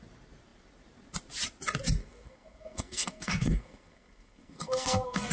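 Yu-Gi-Oh trading cards being slid and flicked against one another in the hand: three short bursts of rustling and clicks, about a second and a half apart.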